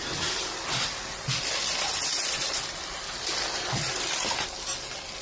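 Aluminium kitchen foil crinkling and rustling in irregular bursts as hands grip the foil-wrapped lid of a George Foreman grill and lift it open.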